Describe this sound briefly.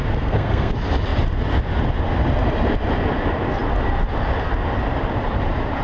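Double-stack intermodal freight cars rolling past: a steady rumble of steel wheels on rail, with scattered clicks.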